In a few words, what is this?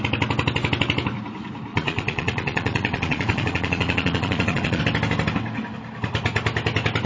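diesel engine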